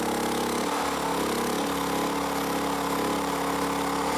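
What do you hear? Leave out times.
Small engine of a tracked mini dumper running steadily.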